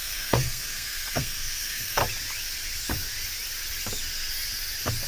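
Footsteps climbing wooden stairs and crossing a wooden deck: six hollow footfalls, a little under one a second, over a steady high hiss.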